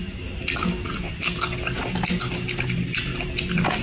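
Close-up chewing of steamed whelk (bulot) meat: after a quiet moment, a run of irregular, sharp wet mouth clicks starts under a second in.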